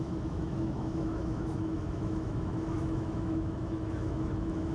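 Steady rumble of a moving vehicle heard from inside, with a constant low hum running through it.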